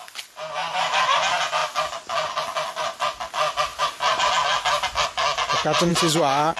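A flock of geese honking, many calls overlapping in a continuous chatter that starts just under a second in, with one louder, drawn-out honk near the end.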